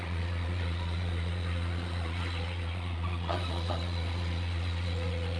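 Heavy diesel engines running steadily, from a Komatsu PC210 excavator digging rock and a dump truck beside it, with two short knocks about three and a half seconds in.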